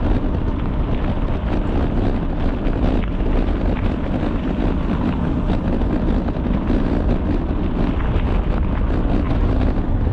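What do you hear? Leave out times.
Wind buffeting the microphone of a camera carried on a moving bicycle: a loud, steady rushing rumble, with small irregular knocks running through it.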